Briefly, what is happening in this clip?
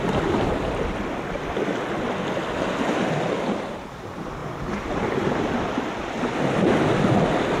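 Small surf waves breaking gently and washing up a sandy beach.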